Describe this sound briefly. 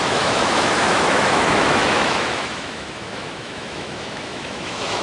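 Wind buffeting the microphone outdoors.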